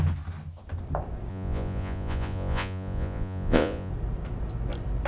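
Bar-room background noise: a low steady hum with scattered short knocks and clinks, like glasses and objects set on a wooden table, the sharpest a little past the middle. A dull thump comes just before the hum starts.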